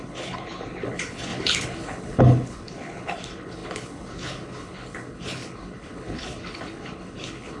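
Babies eating finger food: scattered small smacks, clicks and taps, with one loud knock about two seconds in.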